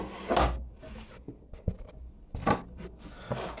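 Handling noise from gloved hands at a table: a sharp knock about half a second in, the loudest sound, another knock near three seconds, and rustling between them.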